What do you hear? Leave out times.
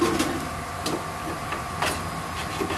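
Kitchen prep sounds: scattered clicks, knocks and clatter of tin cans of tomatoes and metal utensils being handled, with some wet pouring and sloshing. A steady hum runs underneath.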